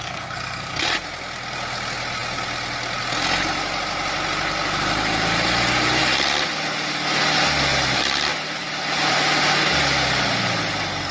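Tractor engine running, its pitch rising and falling several times as it revs.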